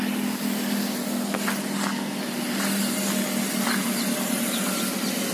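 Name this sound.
vehicle engine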